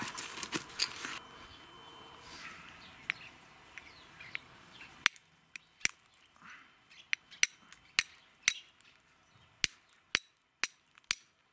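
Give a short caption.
A knife shaving thin curls off a stick of wood for kindling, with crows cawing.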